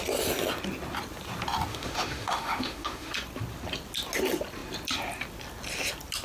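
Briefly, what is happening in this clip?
Spoons and forks clinking against ceramic plates and a soup bowl, with chewing as momo dumplings are eaten. The sharp clicks are scattered irregularly throughout.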